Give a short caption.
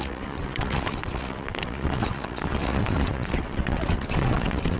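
Typhoon wind buffeting the microphone in strong gusts, with scattered sharp ticks of wind-driven rain.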